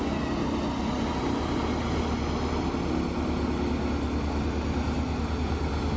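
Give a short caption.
Diesel engine of a 1993 Ford CF7000 street sweeper truck running steadily at an even speed.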